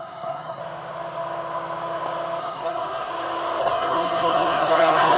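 Diesel freight locomotives approaching with their engines running. The drone grows steadily louder as they close in and reaches the camera near the end.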